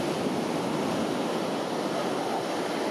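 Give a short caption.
Steady rushing noise of beach surf.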